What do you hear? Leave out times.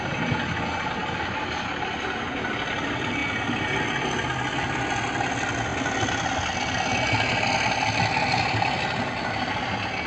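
Model diesel locomotive hauling coaches along the layout's track.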